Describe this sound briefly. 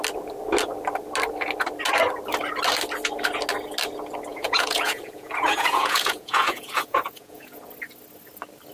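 Small brass binocular parts clicking and clinking against a shallow plastic tray of liquid as they are put in one by one: a run of sharp, light clicks.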